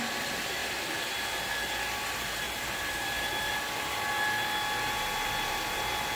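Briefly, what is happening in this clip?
Small electric pump running steadily with a high, even whine over a hiss, pumping freshly pressed grape juice through a hose from the press tubs into a barrel.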